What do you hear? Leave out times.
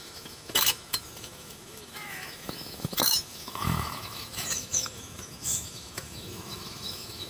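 Metal spoon clinking and scraping against a small camping pot and cup while stirring porridge, with a few sharp clinks standing out. Birds sing faintly in the background.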